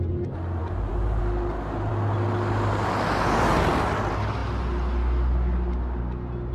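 A car passing by: engine and tyre noise swells to a peak about three and a half seconds in, then fades away.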